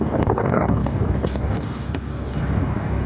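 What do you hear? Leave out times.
Wind buffeting the microphone on the open deck of a moving boat: a steady, loud, low noise, with the boat's own running noise blended in underneath.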